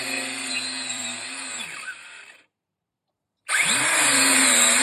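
Dremel cordless compact circular saw running as it cuts into OSB. About two seconds in the motor winds down and stops. After a second of silence it starts up again, rising in pitch, and runs loudly.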